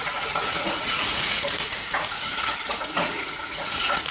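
A wooden spatula stirs mango pieces in water and spiced oil in a non-stick kadhai, with irregular scrapes and knocks against the pan. Under them runs a steady sizzling hiss of the freshly added water on the hot oil, easing off near the end.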